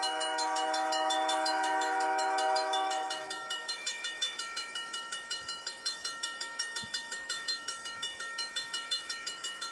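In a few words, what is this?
train horn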